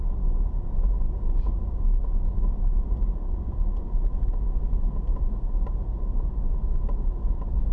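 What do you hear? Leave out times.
Car driving along a rough dirt road, heard from inside the cabin: a steady low rumble of tyres and engine, with a faint steady whine and scattered small ticks.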